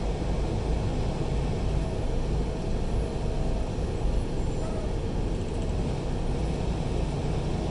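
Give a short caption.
Semi-truck's diesel engine and road noise heard inside the cab: a steady low rumble while rolling slowly in queued traffic.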